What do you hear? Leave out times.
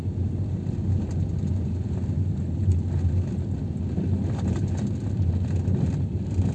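Car driving slowly, heard from inside the cabin: a steady low engine and road rumble.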